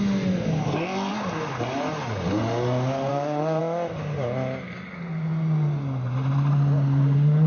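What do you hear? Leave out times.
Rally cars coming through a tight bend one after another, engines revving hard and climbing through the gears, each rising sweep cut off by a quick shift.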